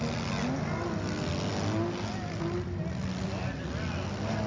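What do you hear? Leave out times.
Several demolition derby cars' engines idling in a steady drone.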